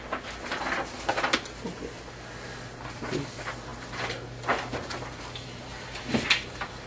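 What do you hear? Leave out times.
Scattered rustling of paper sheets and light taps of pens and hands on a table, irregular and brief, over a steady low hum of the room.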